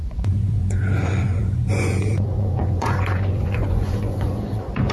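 Lever door handle being worked: a sharp click about three seconds in and another near the end. A steady low hum runs beneath from about half a second in until shortly before the second click.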